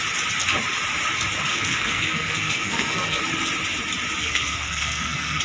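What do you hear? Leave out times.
Heavy rain falling on a flooded road and puddles, a steady hiss.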